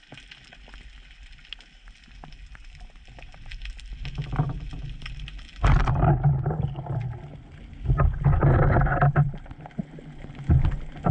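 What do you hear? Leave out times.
Underwater sound through an action camera's housing on a freedive: a quiet hiss with scattered crackling clicks.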